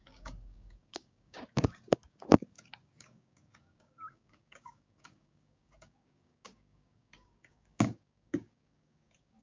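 Turkeys pecking and tearing at a crate of sprouted wheat grass: irregular sharp clicks and taps of their beaks, loudest about one and a half to two and a half seconds in and again about seven and a half seconds in.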